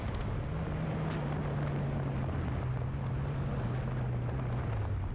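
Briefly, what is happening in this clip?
Lada 2105's four-cylinder engine driven hard. It revs up and down over and over, the pitch climbing under acceleration and dropping suddenly several times as the revs fall.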